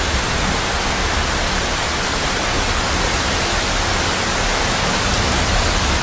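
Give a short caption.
Thunderstorm: a steady hiss of rain with low rumbles of distant thunder.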